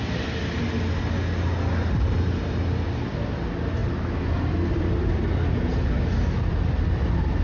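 R211T New York City subway train approaching along the tunnel: a steady low rumble that grows louder toward the end as it nears.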